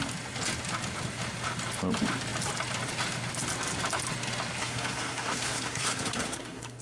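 Rock-Ola 496 jukebox's record carousel mechanism running, a steady hum under a run of light clicks, with a clunk right at the start. It keeps going around instead of stopping at home position, and the control unit is not counting its position right.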